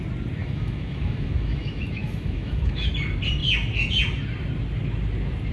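Common myna calling: a few faint notes, then a quick run of about five sharp, falling notes about three seconds in, over a steady low background rumble.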